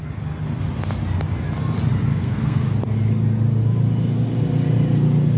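Haier inverter top-load washing machine running, its motor turning the tub with a steady low hum that grows louder, with a few light clicks. It is running normally after its faulty control board was replaced.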